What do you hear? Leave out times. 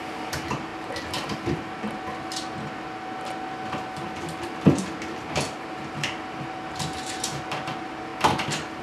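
Hand work with a screwdriver on an old-work electrical box set into a drywall cutout: irregular clicks, taps and scrapes with a few sharper knocks, over a steady hum.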